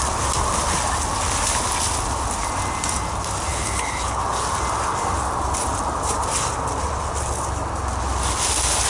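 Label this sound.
plant rustling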